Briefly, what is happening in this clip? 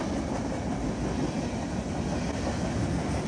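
Diesel freight locomotives approach and pass close by with their engines running.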